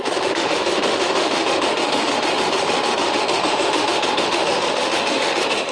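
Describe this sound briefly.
Toyota Super Jeans J34 sewing machine stitching through two layers of thin leather.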